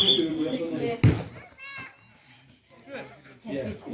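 Voices talking, cut by a single sharp thump about a second in, the loudest sound here. After it comes a mostly quiet stretch with a brief high-pitched wavering sound, and voices pick up again near the end.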